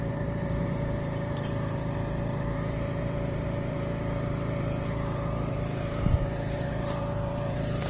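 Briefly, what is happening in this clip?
Steady machine hum of several held tones.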